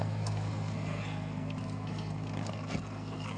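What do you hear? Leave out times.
Outboard motor running steadily at trolling speed, an even low drone. A few sharp knocks from gear being handled in the boat come through over it.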